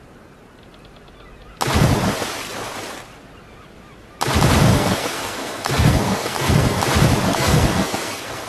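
Soft water ambience, then a sudden loud noise burst about one and a half seconds in, and from about halfway a longer loud stretch of repeated low pulses and sharp clicks that cuts off abruptly near the end.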